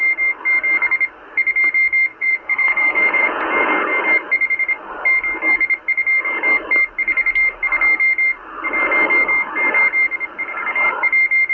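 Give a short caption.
Morse code from the M12 Russian spy station, heard through a Kenwood R-1000 shortwave receiver tuned to 14451 kHz: a steady tone of about 2 kHz keyed on and off with short gaps.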